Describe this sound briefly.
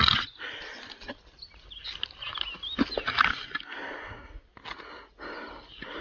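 Rustling and crackling of dry twigs and needle litter on a forest floor as a hand picks mushrooms, with a few sharp snaps of twigs.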